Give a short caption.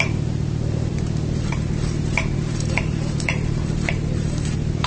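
Table knife cutting through a soft pan-fried cake on a plate, the blade giving short light clicks against the plate now and then.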